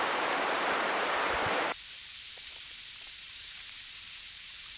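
Steady rushing water noise from a river, which about two seconds in cuts off abruptly to a thinner, high hiss with a few faint ticks.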